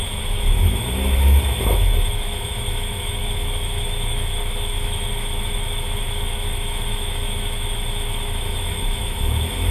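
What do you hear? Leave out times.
Turbocharged Ford Laser TX3's four-cylinder engine idling with a deep rumble while waiting in the staging lanes.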